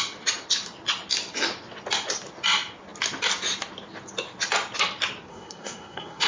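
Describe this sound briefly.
Close-up eating sounds of a man chewing dumplings: quick, wet smacking mouth clicks in irregular runs.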